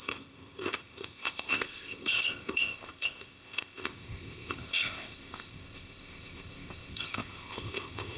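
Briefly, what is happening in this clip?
A metal spoon clinking and scraping on a ceramic plate in sharp, irregular clicks, with chewing, over crickets chirping in a steady pulsing trill.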